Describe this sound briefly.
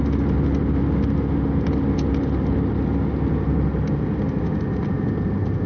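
Inline-six Detroit Diesel Series 60 engine of an MCI D4000 coach, heard from on board while the bus is under way.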